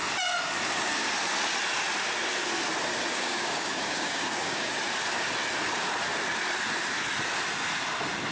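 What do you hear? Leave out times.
Passenger express hauled by a Siemens Taurus (ES64U4) electric locomotive passing through a station at speed. The sound grows as the train arrives.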